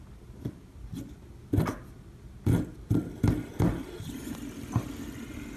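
A series of sharp knocks and taps on a wooden table, several in quick succession in the middle, then a fidget spinner starts whirring steadily as it spins on the tabletop.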